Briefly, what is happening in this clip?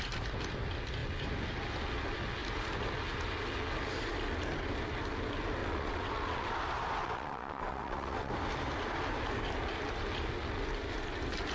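Steady wind rumble and rolling noise from a moving e-bike, buffeting the GoPro camera's microphone.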